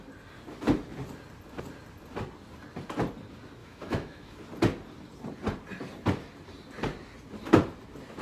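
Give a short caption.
Pillows hitting in a pillow fight.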